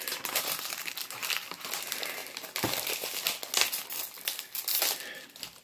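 Plastic shrink-wrap being torn and crumpled off a sealed DVD case: continuous crinkling that fades out near the end.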